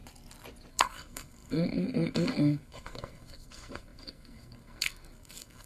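Close-miked chewing of French fries, with wet mouth clicks and smacks. A short hummed vocal sound comes about one and a half seconds in.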